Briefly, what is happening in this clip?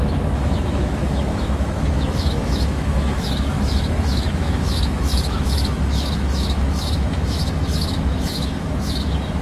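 A steady low engine rumble.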